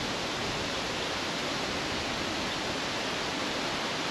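Steady rush of wind through leafy trees, the wind having suddenly picked up ahead of an incoming thunderstorm.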